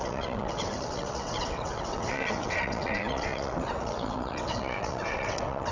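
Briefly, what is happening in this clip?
Geese honking on the water, repeated low calls throughout.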